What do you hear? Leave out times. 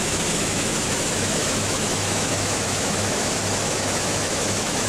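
Water cascading over the top of a canal lock's upper gates into the chamber: a loud, steady rush of falling water.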